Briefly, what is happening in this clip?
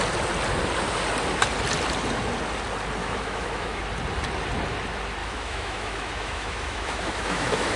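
Sea waves washing and breaking against a rocky shore.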